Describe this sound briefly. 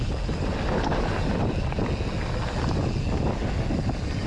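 Steady rushing of wind buffeting a chest-mounted action camera's microphone, over tyre and frame noise, as a mountain bike is ridden down a trail.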